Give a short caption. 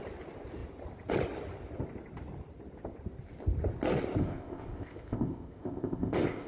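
Aerial fireworks bursting.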